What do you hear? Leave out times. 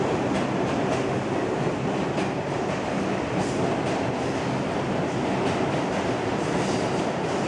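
Two New York City subway trains, an R62A and an R142, pulling out of an underground station side by side on adjacent tracks: a steady, loud rumble and clatter of steel wheels on rail.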